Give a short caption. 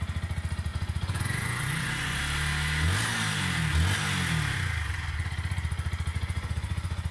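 Yamaha MT-125's single-cylinder four-stroke engine idling steadily.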